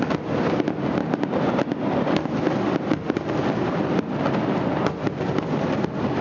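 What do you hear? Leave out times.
Aerial firework shells bursting in quick succession: a dense, unbroken run of bangs and crackle that keeps up at an even loudness.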